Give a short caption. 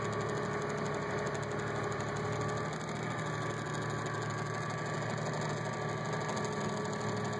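Kubota compact tractor's diesel engine running steadily while its front loader pushes through deep snow, heard up close from the operator's seat.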